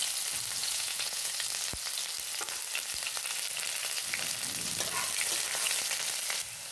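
Chopped onion sizzling in hot oil in a wok: a steady hiss with scattered sharp crackling pops. The sizzle drops quieter about six seconds in.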